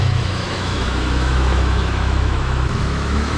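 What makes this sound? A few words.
vehicle engine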